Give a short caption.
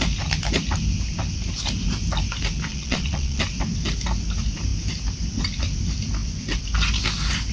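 Close-miked chewing of a crunchy salad.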